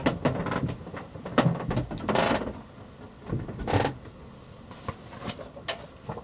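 Irregular clicks and knocks with two short rustles, about two and three and a half seconds in: handling noise from a handheld camera being moved around a small boat cabin.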